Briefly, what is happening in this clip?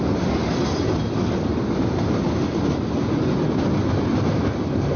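Freight train cars (covered hoppers, flatcars, gondolas and boxcars) rolling past close by, their steel wheels rumbling steadily on the rails.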